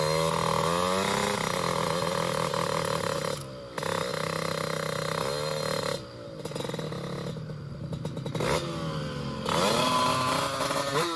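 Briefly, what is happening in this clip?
Drag-racing motorcycle engine revved at a standstill, its pitch swinging up and down with repeated throttle blips, with a few brief drops in level.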